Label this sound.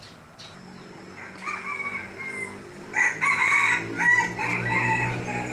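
rooster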